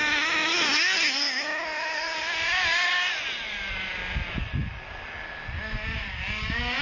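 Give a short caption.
XTM XLB RC buggy's small nitro engine being driven hard, revving up and down over and over.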